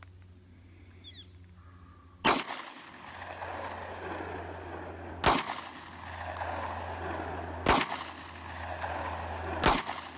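Five 9mm shots from a Ruger LC9s compact pistol, the first about two seconds in and the rest a couple of seconds apart, each trailing off in echo.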